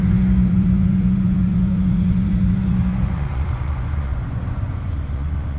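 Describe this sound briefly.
Ford 5000 tractor and a PTO-driven one-row forage harvester running steadily under load while chopping corn.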